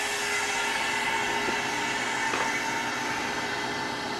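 Air hissing steadily into a Harvest Right freeze dryer's vacuum chamber through the opened drain valve, breaking the vacuum so the door can be opened; the hiss eases off slightly toward the end.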